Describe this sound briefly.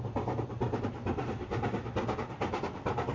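SY-class 2-8-2 steam locomotive working a passenger train, its exhaust beating rapidly.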